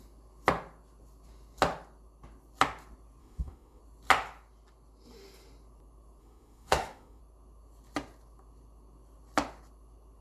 Sound effects > Objects / House appliances
FOODIngr-Samsung Galaxy Smartphone, CU Cutting Bananas Nicholas Judy TDC
Someone cutting bananas.
banana, cut, foley, Phone-recording